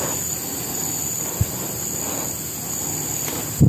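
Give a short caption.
Steady high insect drone of forest crickets or cicadas.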